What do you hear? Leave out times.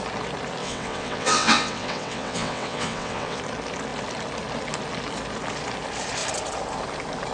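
Beef and vegetable stew simmering in a stone-coated wok, with a steady bubbling and sizzling, while a wooden spatula stirs it. A few sharp knocks of the spatula against the pan.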